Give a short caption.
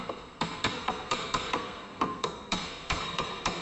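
Wooden mallet tapping on a lathe's cast-iron gap-bed piece to seat it on its double dowel pins.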